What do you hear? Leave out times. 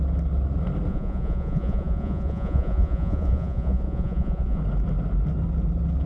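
Race truck engine running hard at racing speed, picked up loud by an onboard camera, its pitch repeatedly rising and falling as the truck laps the oval.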